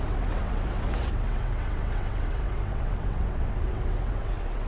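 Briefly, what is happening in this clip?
Pickup truck engine idling.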